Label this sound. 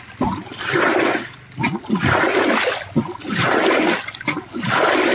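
water splashing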